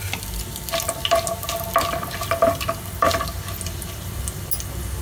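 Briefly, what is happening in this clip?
A metal spoon stirring and scraping in a pan where whole spices and bay leaves are frying in hot oil.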